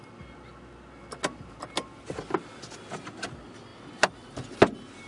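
Mazda 3's engine idling, heard as a low steady hum inside the cabin, under scattered sharp clicks and knocks from the overhead interior controls being handled. The loudest knocks come a little past four seconds in and again just before five.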